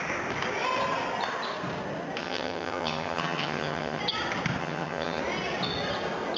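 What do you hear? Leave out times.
Volleyball match in an echoing sports hall: voices of players and onlookers, with a few short thuds of the ball being hit or bounced.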